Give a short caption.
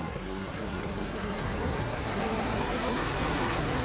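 Motor and propeller of a model airplane in flight, heard from a camera mounted on the plane, under heavy wind rush.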